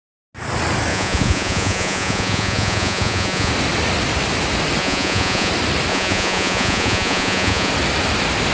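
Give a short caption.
Shallow river water rushing over a stone bed, a steady even rush.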